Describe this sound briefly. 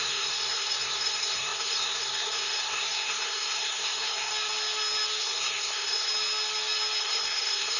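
Handheld electric die grinder running at a steady high whine as its rotary burr carves wood.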